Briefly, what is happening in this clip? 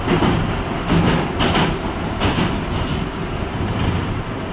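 A London Underground Northern line 1995 Stock tube train running through a tunnel, heard from inside the car as a steady rumble.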